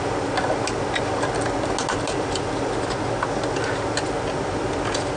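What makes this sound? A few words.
toy handling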